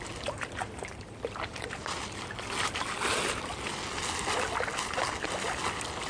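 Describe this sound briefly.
Water splashing and sloshing around mute swans as they dip their bills and necks into the water, with scattered small splashes and drips.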